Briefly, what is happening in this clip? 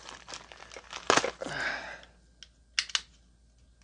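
Packaging crinkling and tearing as it is cut open, with sharp clicks.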